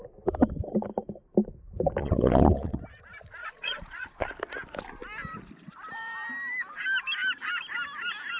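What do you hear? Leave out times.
Muffled sloshing and knocking of water, heard underwater.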